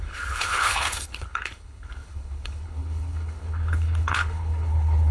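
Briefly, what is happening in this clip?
Handling noise from craft tools and paracord on a cutting mat.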